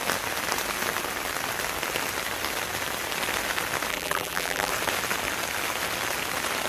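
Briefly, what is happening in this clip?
Steady rain falling on garden leaves, grass and wet paving, a dense hiss of countless droplets.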